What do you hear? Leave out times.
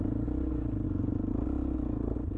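Honda CB500X's parallel-twin engine running at a steady, low pace on a rough dirt trail, with short knocks and rattles from the bike jolting over bumps.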